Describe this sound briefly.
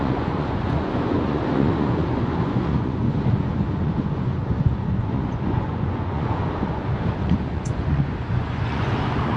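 Road traffic heard from a moving bicycle, with a steady rushing road noise throughout.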